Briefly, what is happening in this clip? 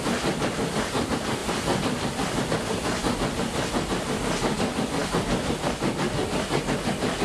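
A steam locomotive hauling a passenger train, heard from a carriage window: steady chuffing from the exhaust over the clatter of the coach wheels on the rails, with no change in pace.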